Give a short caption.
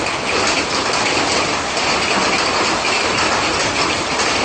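Monsoon rain falling steadily: an even hiss of rain with many small drop hits on surfaces.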